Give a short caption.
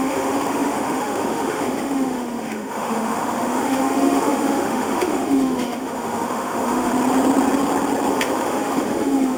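Truck engine accelerating through the gears.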